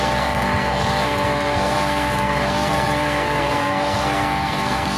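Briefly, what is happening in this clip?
Engine-driven string trimmer (brush cutter) with a nylon line head running steadily at high speed.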